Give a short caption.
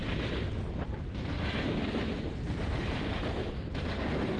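Freight train cars rolling past close by, steel wheels clattering rhythmically over the diamond crossing and rail joints in a loud, steady run.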